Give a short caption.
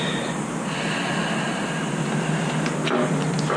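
HP G6 laptop's power button clicked.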